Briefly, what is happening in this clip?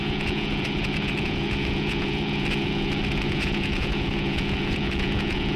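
A 150-horsepower outboard motor running steadily at speed while towing, its steady drone mixed with rushing wake water and wind on the microphone.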